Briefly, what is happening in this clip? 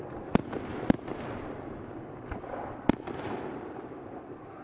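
Aerial firework shells bursting.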